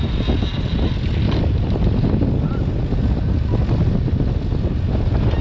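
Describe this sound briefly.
Steady low rumble of wind buffeting the microphone, mixed with a backhoe's diesel engine working.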